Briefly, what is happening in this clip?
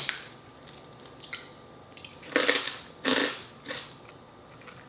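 Close-up eating sounds of crispy pata, deep-fried pork leg: irregular sharp crunches and crackles of the fried skin as it is pulled apart, bitten and chewed.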